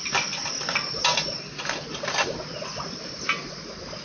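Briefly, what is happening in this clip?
Hammer driving nails into the wooden steps of a plank cabin.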